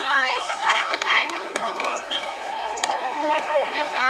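Young children's voices chattering and calling out across an open playing field, with a few sharp knocks in the middle and a thin steady tone that comes in about two and a half seconds in.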